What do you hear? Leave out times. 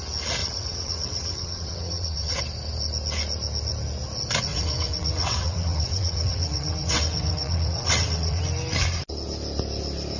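Insects chirring steadily in a high, finely pulsing buzz.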